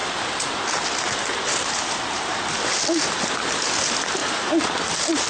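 Footsteps and rustling of ferns and undergrowth as people push down a steep forest path, with a few faint clicks early on. Three short low vocal sounds come in the second half.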